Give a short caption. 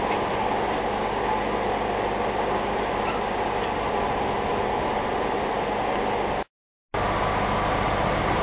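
Passenger train rolling past with steady rumble and diesel engine noise.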